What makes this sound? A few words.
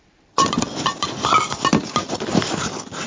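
clatter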